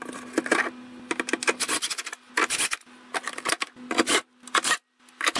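Milwaukee M12 cordless drill/driver running in several short bursts, driving screws into the freezer's plastic sliding-rail brackets, with sharp clicks and plastic clatter from the rail being handled between the bursts.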